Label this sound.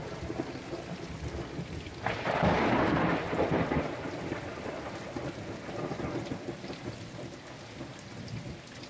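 thunderstorm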